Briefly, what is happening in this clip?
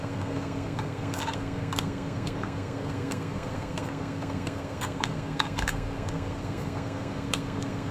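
Irregular small clicks and taps of a small hand tool and metal hardware against a 3D-printed plastic part while a nut is worked into its slot.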